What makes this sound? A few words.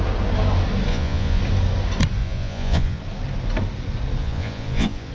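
street traffic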